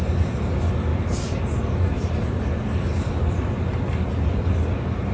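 Steady low rumble of distant city traffic and vehicle engines, with a faint brief click about a second in.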